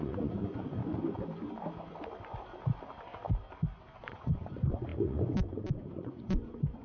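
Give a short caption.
Muffled underwater sound of river current picked up by a submerged camera.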